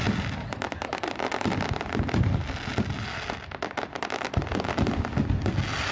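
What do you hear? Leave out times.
Aerial fireworks going off in rapid succession, a dense barrage of booming shell bursts and crackling stars overlapping almost without a break.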